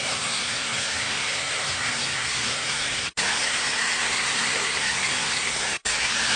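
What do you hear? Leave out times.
Whole chicken sizzling in a pot of hot juices, a steady frying hiss.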